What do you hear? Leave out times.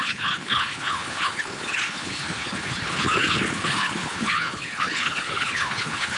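A flock of gulls calling over one another, many short, overlapping cries.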